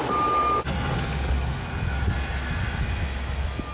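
Semi truck's diesel engine running with a steady low rumble, and a single back-up alarm beep about half a second in as the truck reverses. A sharp click follows just before the one-second mark.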